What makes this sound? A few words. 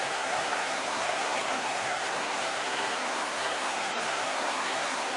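boat wake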